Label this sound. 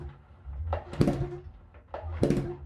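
knocking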